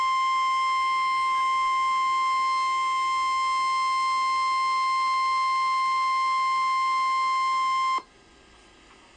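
NOAA Weather Radio warning alarm tone: one loud, steady, harsh 1050 Hz tone that cuts off sharply about eight seconds in, the alert signal that comes before a National Weather Service severe thunderstorm warning.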